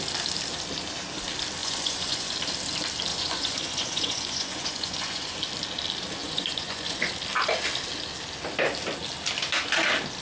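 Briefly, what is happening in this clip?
Chopped onions frying in hot olive oil in a ceramic dish on a gas grill, a steady sizzling hiss.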